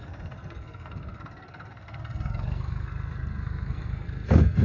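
Kubota tractor's diesel engine running steadily, heard from the driver's seat, growing louder about two seconds in. Near the end comes a short double bump, louder than the engine.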